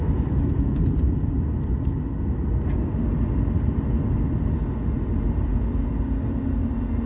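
Loud, steady rumble inside the cabin of a Ryanair Boeing 737 rolling on the ground just after landing: engine noise and wheel and airframe rumble heard from a window seat over the wing.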